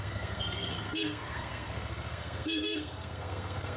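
Royal Enfield Interceptor 650's parallel-twin engine running steadily, with the horn sounded: one short beep about a second in, then two quick beeps just before three seconds.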